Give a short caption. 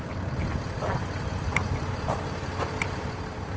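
Peterbilt 337 medium-duty diesel truck idling steadily, with a low hum throughout.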